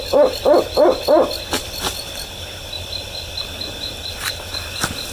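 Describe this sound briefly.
Barred owl hooting.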